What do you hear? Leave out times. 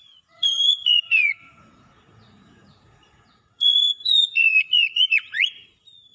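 Oriental magpie-robin singing.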